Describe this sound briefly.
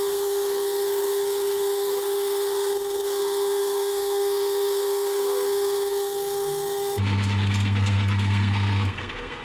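Metal lathe drilling into a spinning Ergal aluminium bar with a 16 mm bit from the tailstock. A steady whine with hiss while the bit cuts, set between stretches of the lathe's lower running hum.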